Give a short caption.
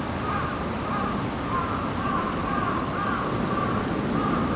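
A bird calling over and over in short notes of nearly the same pitch, against steady background noise.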